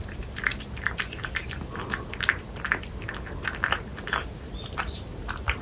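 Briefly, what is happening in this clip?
A cat eating wet food from a bowl.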